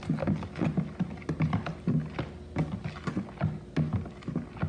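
Plastic spatula stirring sugar into juice in a bowl: repeated sloshing and light knocks against the bowl, about three strokes a second.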